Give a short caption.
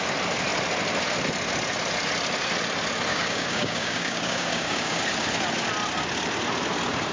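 Engines of vintage cars running at low speed as they roll past one after another, with voices in the background.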